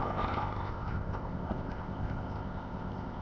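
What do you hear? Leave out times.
Onboard sound of an RC monster truck driving over city pavement: a loud, steady rumble of knobby tyres and wind on the on-board microphone.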